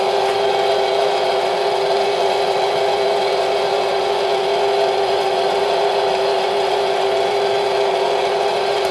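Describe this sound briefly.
Cuisinart 2-quart freezer-bowl ice cream maker running, its electric motor making a steady hum with one strong held tone as it churns ice cream that has just about thickened.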